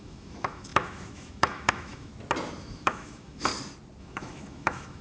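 Chalk on a blackboard as a diagram is drawn: about eight sharp taps and clicks of the chalk, with two longer scratchy strokes, one at the start and one about three and a half seconds in.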